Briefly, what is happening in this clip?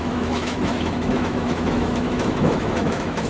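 Loud interior running noise of a Hiroshima Electric Railway 800-series streetcar, heard from on board: a steady low hum under rolling wheel noise, with scattered clicks of the wheels over the track.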